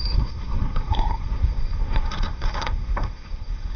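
Wind and sea noise on an open boat, with a short run of mechanical clicks about two seconds in from a Shimano Saragosa 8000 spinning reel as a hooked fish is reeled up to the boat.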